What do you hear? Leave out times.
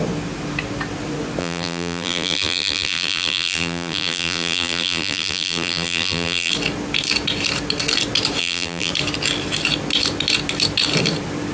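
A small spoon scraping pressed eyeshadow out of its pan.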